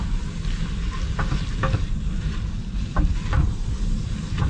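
Spaghetti being stirred with a cooking spoon in a pot of hot cheese-cream sauce on a gas stove. The hot pot sizzles and the spoon scrapes against it a few times.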